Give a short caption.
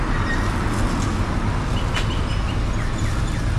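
Street ambience: a steady low rumble of traffic, with a few light clicks and faint high chirps.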